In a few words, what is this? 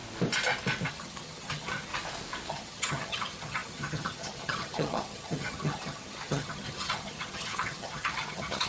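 dog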